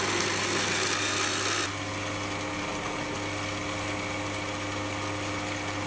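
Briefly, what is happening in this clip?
Sieg C3 mini lathe running with its threading gearbox and change gears engaged, a steady motor hum under a busy whirring of turning gears.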